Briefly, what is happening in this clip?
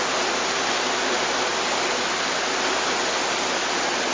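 Waterfall rushing steadily: an even hiss of falling water that does not change.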